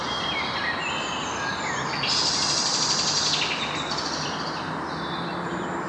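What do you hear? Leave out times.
Evening forest ambience: several birds chirping and calling at irregular intervals over a steady background hiss.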